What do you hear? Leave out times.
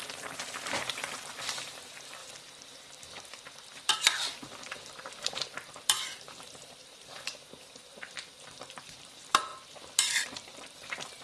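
Metal spatula stirring and scraping eggplant pieces around a metal pan.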